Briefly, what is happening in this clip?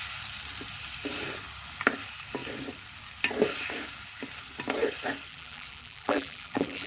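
Wooden spoon stirring chicken curry in a clay pot, scraping and knocking against the pot again and again over a steady sizzle of frying.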